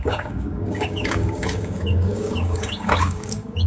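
Cardboard and plastic packaging rustling and crinkling as it is handled, with many short high chirps of birds in the background.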